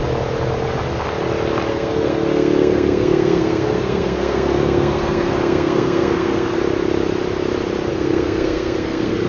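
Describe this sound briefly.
Super Sirex outdoor warning siren sounding a steady tone on a monthly test.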